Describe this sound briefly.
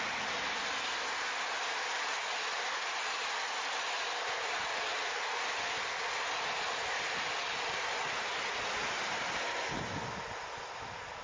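Electric-locomotive-hauled passenger train passing at speed.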